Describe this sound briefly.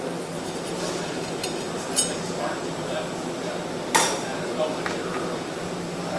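Steady noise of a glassblowing hot shop's furnaces and reheating chamber, with a few sharp metallic clinks.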